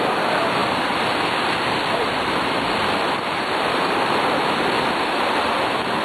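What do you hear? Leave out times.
Steady, loud rushing noise with no clear tone or rhythm.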